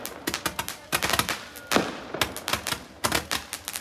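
A handheld firework tube spraying sparks and crackling with rapid, irregular sharp pops.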